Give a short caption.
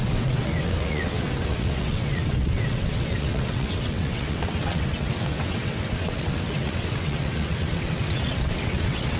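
Outdoor ambience: a steady low wind rumble on the microphone.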